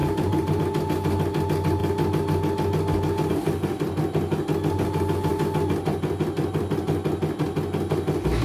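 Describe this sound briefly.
CNY computerized embroidery machine stitching a design: a rapid, steady needle clatter with a whining motor tone that shifts in pitch several times as the hoop moves.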